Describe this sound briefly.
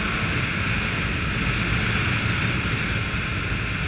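Motorcycle running at steady road speed, with heavy wind rush over the microphone.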